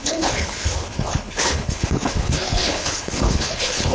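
A pig chewing watermelon rinds, with several sharp crunches between about one and a half and three and a half seconds in. Faint voices sound in the background.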